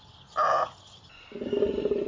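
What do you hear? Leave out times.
Takin (Budorcas taxicolor) calling.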